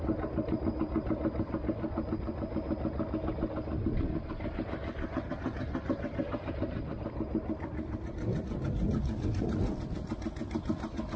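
Tianli 1115 single-cylinder diesel inboard engine of a small boat chugging steadily under way, with an even beat of about four pulses a second.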